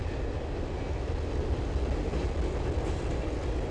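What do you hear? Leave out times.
Norfolk Southern freight train's cars rolling steadily across a steel girder bridge.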